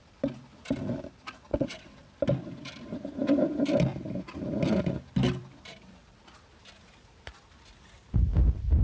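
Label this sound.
clock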